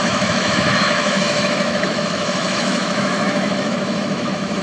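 Jet airliner's engines running as it moves on the runway: a steady rushing noise with a faint steady whine, easing off slightly over the last few seconds.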